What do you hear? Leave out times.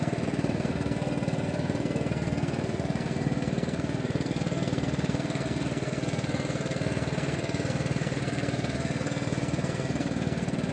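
A small engine running steadily at one even speed, without change.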